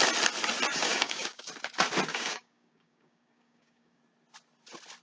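Thin plastic shopping bag and bread packaging crinkling and rustling as they are handled. The rustling stops about two seconds in, and a short rustle comes near the end.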